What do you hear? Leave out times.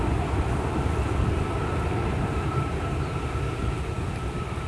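Airbus airliner's jet engines rumbling as it rolls out down the runway after touchdown, with a faint steady whine that sinks slightly in pitch.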